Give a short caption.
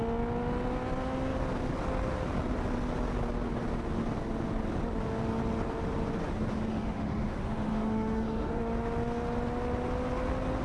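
Suzuki Hayabusa's inline-four engine pulling hard.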